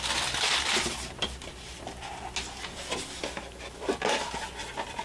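Handling and opening a metal enamel watercolor palette: a few soft plastic rustles, then scattered light clicks and knocks of the metal case. The sharpest click comes about four seconds in.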